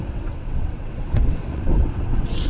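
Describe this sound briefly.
Inside a moving minivan's cabin: steady low road and engine rumble with tyre noise.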